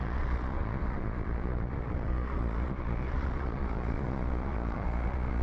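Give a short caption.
Steady low rumble of a bicycle rolling along a suburban road, heard through a bike-mounted microphone with a furry windscreen, with road traffic noise swelling and fading several times.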